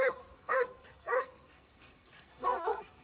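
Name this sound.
dog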